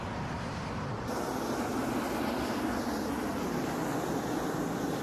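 Steam venting from a geothermal fumarole (ausol) with a steady rushing roar. It gets louder a little over a second in.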